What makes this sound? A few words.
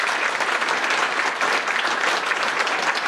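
applause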